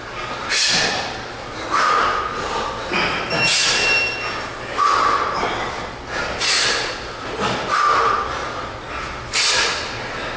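Sharp, forceful breaths pushed out with each kettlebell rep, eight of them at a steady rhythm of about one every second and a half.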